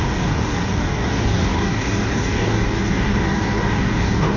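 Diesel engine of a Sterling boom truck idling steadily, with a thin steady whine above the engine note.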